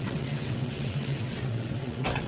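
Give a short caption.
Kimchi fried rice sizzling in a frying pan while a metal spoon stirs and scrapes it.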